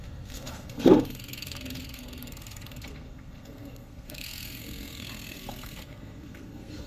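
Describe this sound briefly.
Handling a mountain bike's rear wheel and disc brake after new pads are fitted.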